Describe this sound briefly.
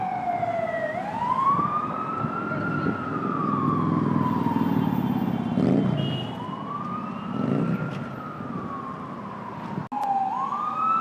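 Emergency vehicle sirens in city traffic.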